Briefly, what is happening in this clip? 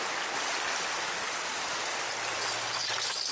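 Water rushing and churning in a concrete-lined canal just below its gate structure, heard as a steady hiss.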